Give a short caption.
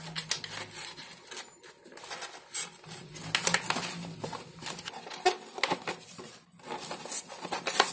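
Close-up handling of small model parts: irregular sharp clicks and scrapes, and adhesive tape being pulled from the roll and wrapped around a small radio receiver.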